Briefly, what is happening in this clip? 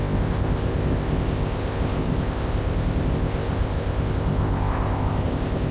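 Steady wind and road noise from a moving car, with wind rumbling on the microphone.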